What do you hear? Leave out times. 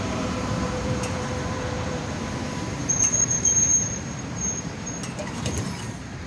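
A Melbourne B2-class articulated tram running past close by on its rails, with a steady rumble of wheels and motors.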